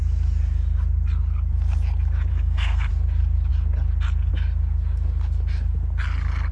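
Blue heeler (Australian cattle dog) panting in short, irregular noisy breaths while it plays in deep snow, over a steady low rumble.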